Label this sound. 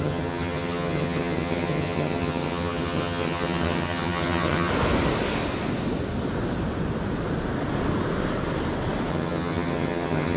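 ocean surf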